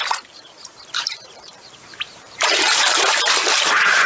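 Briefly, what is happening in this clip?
A few faint splashes and drips in shallow water.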